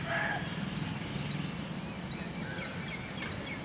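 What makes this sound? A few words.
rooster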